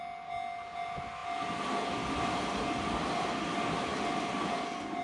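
Japanese level-crossing warning bell dinging steadily about twice a second while a train passes through the crossing. Its rushing, rumbling noise swells about a second in and fades away near the end.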